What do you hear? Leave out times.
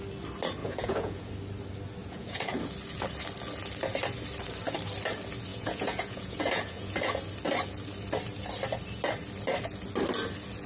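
Oil sizzling in an aluminium pot as a tempering with dried red chillies fries.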